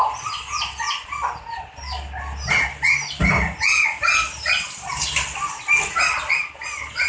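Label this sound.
bird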